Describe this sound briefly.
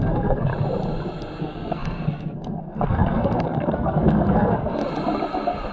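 Scuba diver's regulator breathing underwater.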